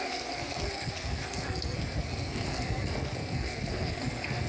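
Heavy tropical rain from Hurricane Julia falling steadily, with many separate drops pattering and a low rumble underneath.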